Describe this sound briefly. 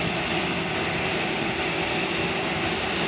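Jet airliner engines running at low power on the apron.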